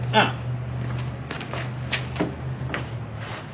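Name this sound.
power drill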